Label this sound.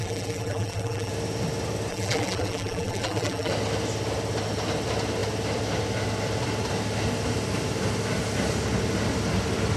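electric train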